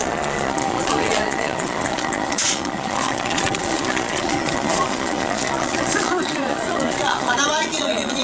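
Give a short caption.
Many passengers chattering at once inside a train car, over the steady running noise of the railcar.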